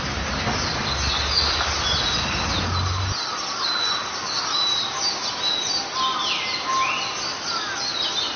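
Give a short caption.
Several small birds chirping and singing.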